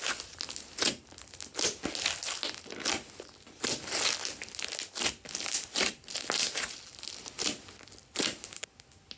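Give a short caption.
Hands squeezing and kneading glossy slime.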